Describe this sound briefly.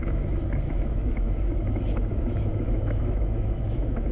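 Riding noise from a BMX bike on a city street: a steady low rumble of wind buffeting the camera's microphone, with continual rattling clicks from the bike and camera mount over the road surface.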